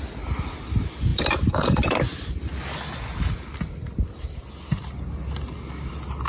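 Small hard toys clinking and clattering as they are handled, a quick cluster of sharp clicks about one and a half seconds in, then a few faint ticks near the end.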